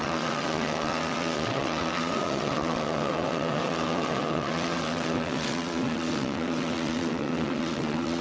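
Outboard engine of a 22-foot bay boat running steadily at speed, its drone mixed with the rush of spray and water along the hull. Wind buffets the microphone.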